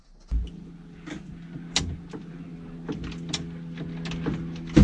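A small electric motor runs with a steady hum, starting about half a second in, with scattered clicks and knocks of handling over it and a loud knock near the end.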